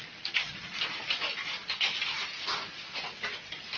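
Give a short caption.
Large hailstones and rain falling hard on pavement and cars: a dense, irregular patter of sharp impacts.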